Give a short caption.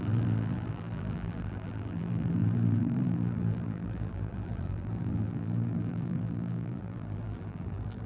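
City street traffic: cars and buses driving past.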